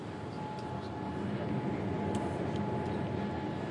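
Boeing 787 cabin noise during the climb after takeoff: the steady rush of jet engines and airflow heard inside the cabin, with a thin steady whine over it. It grows a little louder about one and a half seconds in.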